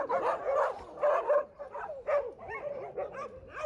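A pack of dogs barking, yipping and whining over one another in a dense, unbroken chorus of short calls.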